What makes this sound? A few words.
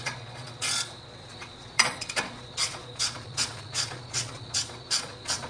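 ratchet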